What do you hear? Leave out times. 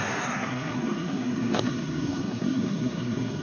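Self-propelled hay windrower running steadily as it mows.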